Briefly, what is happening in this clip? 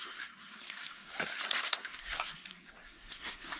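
Water splashing and sloshing in short, irregular bursts as a small, feisty brook trout thrashes at the surface while it is reeled in and landed.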